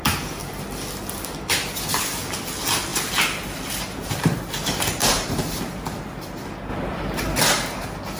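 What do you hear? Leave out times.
A cardboard shipping box being cut and opened by hand: a blade slitting packing tape, with scattered scrapes, taps and rustles of cardboard and plastic wrap.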